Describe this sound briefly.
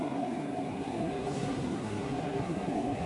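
Ainokaze Toyama Railway 521 series electric train running in along the platform: a steady rumble of wheels on rail with a faint motor whine that sags slowly in pitch, and a few faint clicks.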